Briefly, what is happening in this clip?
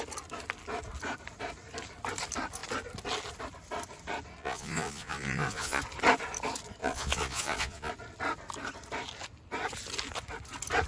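Dog panting fast and hard while tugging on a rope toy, the breaths coming in a rapid, continuous run.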